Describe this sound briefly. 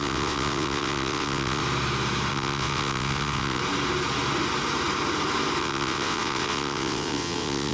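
Handheld gas blowtorch hissing as it heats a seized nut on an exhaust manifold stud.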